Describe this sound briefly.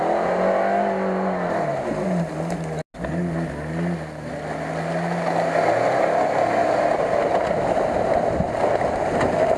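Off-road 4x4 engines revving as they labour through deep mud and water.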